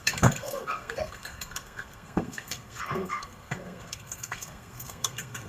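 Scattered clicks and crinkling of clear plastic wrappers being peeled off ice cream cones, with two sharper knocks near the start.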